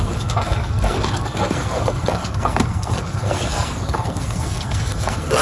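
Two American bully puppies chewing and tearing at raw whole chicken, with many short, irregular crunches and wet tearing sounds. A steady low rumble of wind on the microphone runs underneath.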